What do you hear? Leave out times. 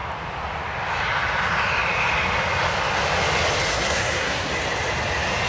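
Two coupled TGV Duplex high-speed trainsets passing at speed: a loud rushing of air and wheels on rail with a faint whine.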